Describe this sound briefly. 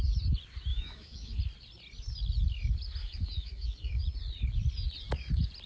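Small songbirds singing and chirping all at once, a dense, busy chorus of high twitters and trills.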